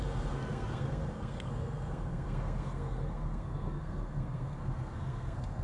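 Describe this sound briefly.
Steady low engine and road rumble heard inside a car driving slowly.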